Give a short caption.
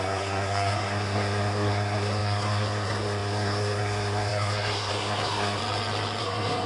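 Tractor diesel engines running hard and steady with a deep, unbroken drone as two tractors strain against each other in a tug of war.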